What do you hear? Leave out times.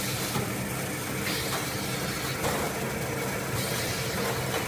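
Band-saw toilet paper roll cutting machine running.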